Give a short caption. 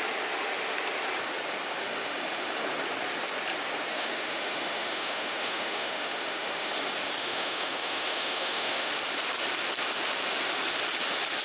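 Pork slices sizzling on a hot black stone grill plate.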